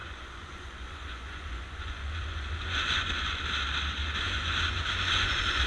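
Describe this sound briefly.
Motorcycle riding along a street: a steady low engine rumble under wind rushing over the camera's microphone.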